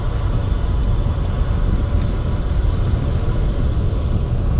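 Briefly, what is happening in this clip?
Steady wind noise on the microphone of a camera riding on a moving road bike, with a constant low rumble.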